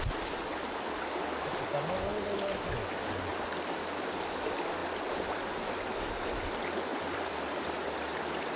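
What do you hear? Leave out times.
Shallow river running over a stony bed: a steady rush of water.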